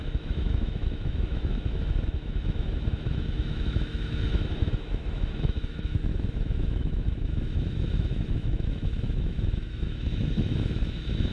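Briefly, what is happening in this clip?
Steady wind rush and engine drone in the open seat of a Dragonfly ultralight in flight, with heavy wind buffeting on the microphone.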